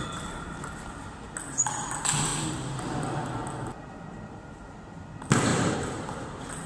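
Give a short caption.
Table tennis rally: the ball clicking off the players' bats and the table in quick exchanges, echoing in a large hall.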